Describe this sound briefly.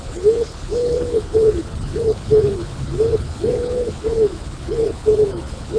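A pigeon cooing.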